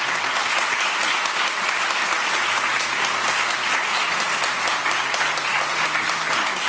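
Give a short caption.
Audience applauding.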